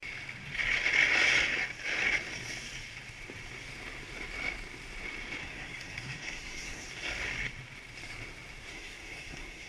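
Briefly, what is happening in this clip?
Steady rushing and scraping of a descent over packed snow on a groomed ski slope, with wind on the microphone.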